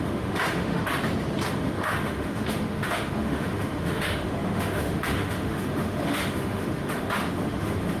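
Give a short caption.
Indesit IDC8T3 condenser tumble dryer running, its drum turning with a steady rumble.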